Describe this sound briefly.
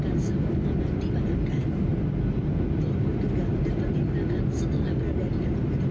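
Steady cabin rumble of a Boeing 737-800 on the ground after landing, its CFM56 engines running at low power as it taxis.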